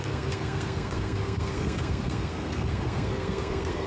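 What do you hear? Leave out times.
A knife cutting a wedge of peeled fruit held in the hand, with quick, irregular sharp clicks as it slices and the pieces drop into a steel bowl, over a steady low hum.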